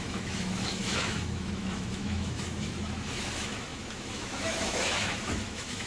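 Crushed ice and a fish sliding and scraping over a steel chute and grating, with a steady machine hum underneath. There are louder swishes about a second in and about five seconds in.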